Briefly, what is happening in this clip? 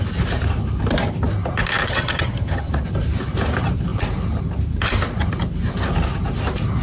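Small hand screwdriver tightening a wing screw on a foam RC jet in half turns: faint scratching of the blade in the screw head and scattered sharp clicks as the driver is lifted and reset.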